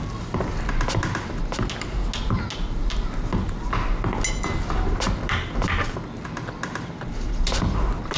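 Light, irregular taps and clicks, about two or three a second, thinning out for a moment around six and a half seconds in.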